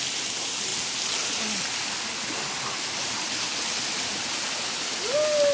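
Small waterfall pouring steadily onto rock, a continuous hiss of falling water. A person's voice calls out briefly near the end.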